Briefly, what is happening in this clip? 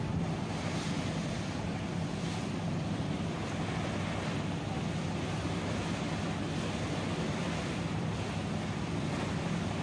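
Loud, steady rush of churning river water foaming along the side of a moving passenger launch, with wind buffeting the microphone and the launch's engine droning low underneath.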